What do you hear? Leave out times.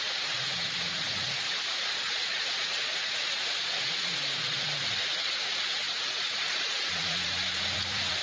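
Steady hiss of a waterfall in flood spate, with heavy water pouring and crashing onto rock, swollen by torrential rain.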